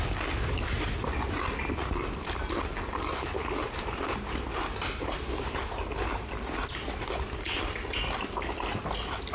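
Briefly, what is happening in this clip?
Close-miked eating of young-radish-kimchi bibim noodles.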